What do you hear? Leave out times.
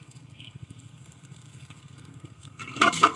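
A live fish dropped into a water-filled metal pot.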